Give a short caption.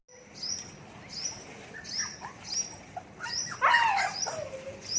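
Siberian husky puppy whining in a series of short yelps that rise and fall in pitch.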